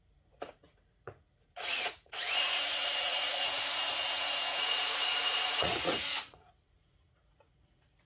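Cordless drill boring holes through a clear plastic mounting plate. After a couple of light clicks the drill gives a short spurt, then runs steadily for about four seconds and stops.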